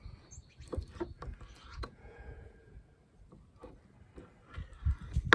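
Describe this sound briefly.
Knife trimming strips of raw deer heart: quiet, irregular scraping and soft taps of the blade.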